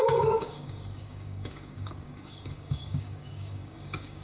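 Soft, faint clicks and squelches of fingers spreading thick besan batter over a taro leaf on a steel plate. A brief held whine fades out in the first half-second.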